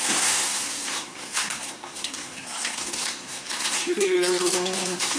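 Christmas wrapping paper being torn and crumpled as a present is unwrapped, a busy crackling rustle. About four seconds in a low, steady voice-like sound lasts about a second, and it comes back briefly near the end.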